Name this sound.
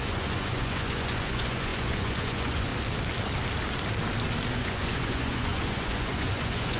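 rain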